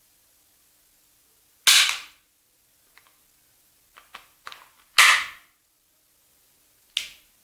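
Beretta M9 gas blowback airsoft pistol firing two shots about three seconds apart, each a sharp crack with a short ring-out. Light clicks of the gun being handled come between the shots, and a single sharper click follows near the end.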